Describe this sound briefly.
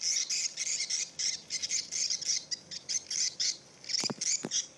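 Swiftlet calls: a dense, continuous stream of rapid high-pitched chirps, from a swiftlet duress-call test that draws a large flock.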